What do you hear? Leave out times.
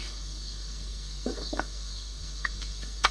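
Hands patting and slapping a ball of bread dough flat between the palms.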